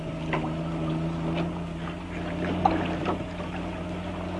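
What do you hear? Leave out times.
A German shepherd lapping water at a sink with faint wet clicks.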